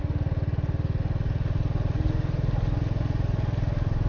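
Engine of the vehicle being ridden, running steadily on the move, with a dense, even low pulsing.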